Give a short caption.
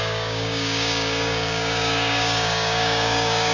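Competition pulling tractor's engine running at high revs under full load as it drags a weight-transfer sled.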